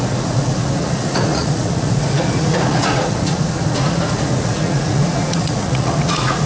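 Restaurant kitchen noise: a steady low hum with a few scattered clinks and knocks of utensils or dishes.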